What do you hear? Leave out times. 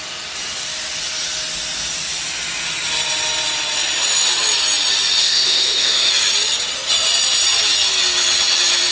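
A power saw cutting.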